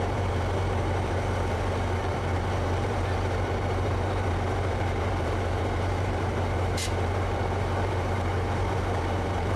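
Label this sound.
diesel locomotive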